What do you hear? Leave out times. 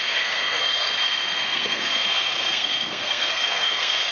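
Boeing E-3D Sentry's four CFM56 turbofan engines as the aircraft passes low along the runway: a loud, steady rush of jet noise with a thin high-pitched whine held over it.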